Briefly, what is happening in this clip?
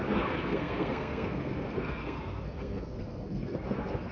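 Shallow seawater splashing and sloshing around legs as people wade into calm sea, in several surges.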